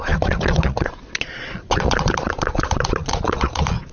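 Indistinct, low voice sounds close to the microphone, broken up by many sharp clicks, with a short lull about a second in.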